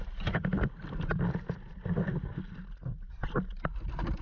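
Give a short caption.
Water rushing and gurgling against an underwater camera, with a heavy low rumble and many sharp clicks and crackles throughout.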